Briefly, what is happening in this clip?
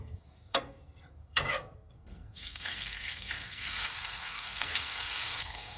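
Breakfast being made in a small galley.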